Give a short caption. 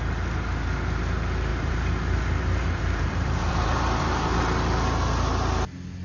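Scag zero-turn riding mower's engine running steadily while mowing, heard across several short clips joined by abrupt cuts.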